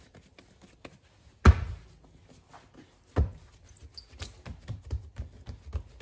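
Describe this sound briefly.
Bread dough thudding onto a floured countertop as it is shaped by hand.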